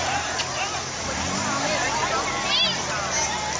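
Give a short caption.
Crowd of parade spectators chattering, over the low steady hum of slow-moving utility vehicle engines passing at walking pace.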